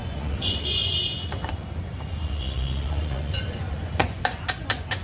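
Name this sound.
knocks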